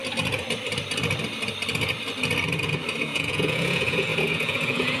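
Suzuki DT30 two-stroke outboard motor running steadily with its lower unit in a water-filled test barrel, the propeller churning the water.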